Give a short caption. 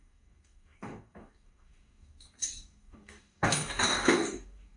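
Glass beer bottles clinking and knocking against each other and the work surface as they are handled for homebrew bottling.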